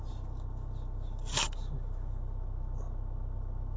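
Vehicle engine idling steadily while stopped, heard from inside the cab as a low, even rumble. A single sharp click sounds about one and a half seconds in.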